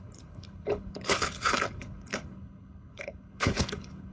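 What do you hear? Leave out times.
Chipping sparrow and tufted titmouse pecking and cracking seed in a tray feeder right at the microphone: irregular sharp clicks and crunches.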